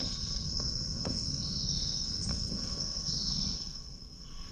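Crickets trilling in a steady high drone, with a light click about half a second in.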